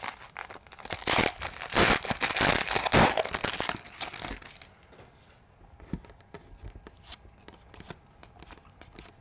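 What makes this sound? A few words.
card pack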